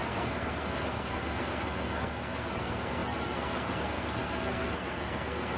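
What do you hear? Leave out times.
Ship's diesel generator running on a test run, a steady, even engine-room drone.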